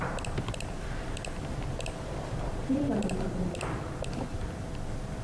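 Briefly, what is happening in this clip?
Laptop keyboard typing: soft, irregular key clicks. Faint voices murmur in the background.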